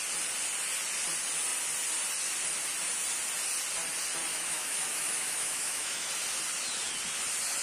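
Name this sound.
angle grinder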